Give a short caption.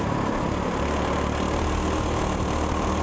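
200cc go-kart engine running under way, heard on board, its pitch rising and falling as the kart accelerates and lifts through the corners.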